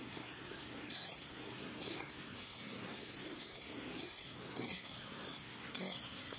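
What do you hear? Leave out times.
Insects chirping in the woods at nightfall: a steady high-pitched chorus.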